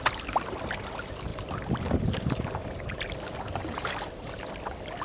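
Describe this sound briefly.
Choppy water slapping and splashing against a kayak's hull as it is paddled, with irregular splashes and a few heavier slaps, and wind buffeting the microphone.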